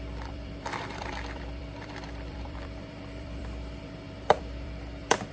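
Steady low hum, with two sharp clicks near the end, a little under a second apart; the first click is the loudest.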